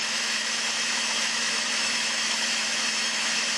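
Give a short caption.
Electric food processor running steadily, its blade blending avocado and melted chocolate into a thick pie filling.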